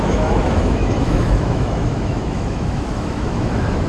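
Shopping-mall ambience: a steady low rumble with indistinct voices of people in the concourse.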